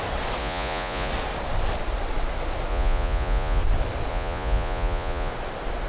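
Steady rushing of flowing river water, with an uneven low rumble underneath; the highest part of the hiss drops away suddenly about one and a half seconds in.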